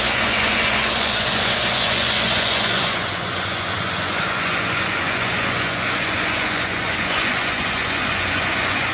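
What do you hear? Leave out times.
Asphalt paver finisher's diesel engine running steadily, its low hum wavering slightly.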